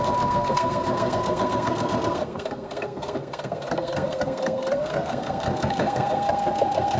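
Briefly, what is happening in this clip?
Brother electric sewing machine stitching a seam in three runs with short pauses between them. Its motor pitch climbs each time it speeds up.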